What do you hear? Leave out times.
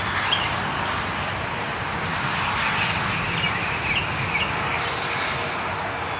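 Steady noise of wind and distant highway traffic.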